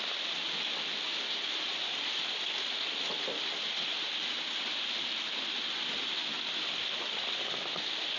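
Steady rain falling on a conservatory roof, an even hiss with no break.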